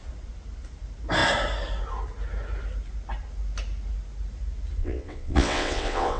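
A man's forceful exhalations of effort, two of them about four seconds apart, as he presses a dumbbell up during lying triceps extensions. A few light clicks fall between them.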